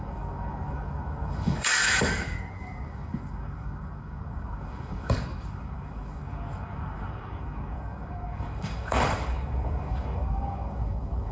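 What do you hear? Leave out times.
Steel fencing blades striking together during a blade-preparation drill.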